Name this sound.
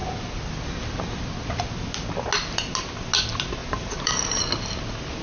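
spoon and glass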